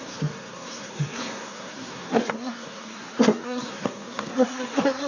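Honeybees buzzing around an opened hive during a frame inspection, individual bees flying close past and swelling in and out, with a few short knocks.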